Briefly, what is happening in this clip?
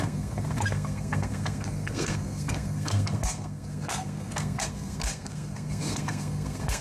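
Irregular sharp clicks and knocks of a PS4 Pro power supply's black plastic casing being handled and snapped together by hand, some in quick clusters.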